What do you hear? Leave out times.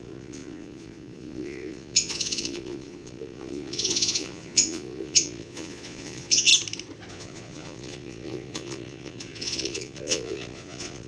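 Pigeons cooing continuously.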